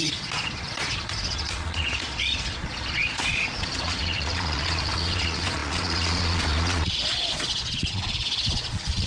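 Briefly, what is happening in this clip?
Rural outdoor ambience: a steady, high-pitched chorus of chirping insects and birds.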